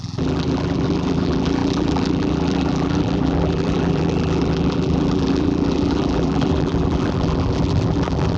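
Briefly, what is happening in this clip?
Small go-kart engine running as the kart drives over snow.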